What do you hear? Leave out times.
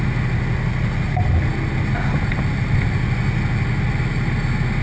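Steady low machinery drone of a drilling rig heard during a ride up the derrick on a manrider hoist.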